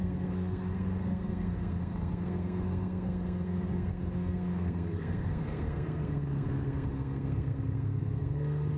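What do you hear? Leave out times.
Snowmobile engine running steadily at trail speed.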